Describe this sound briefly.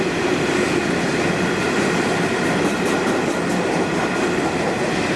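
Freight train wagons rolling past at speed: steady noise of steel wheels on rail.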